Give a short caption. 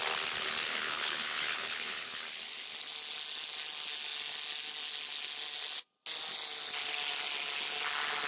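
Needle scaler hammering paint off a cast iron clock dial, a dense steady rattle.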